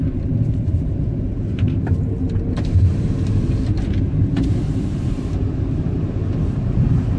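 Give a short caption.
Car being driven on a mountain road, heard from inside the cabin.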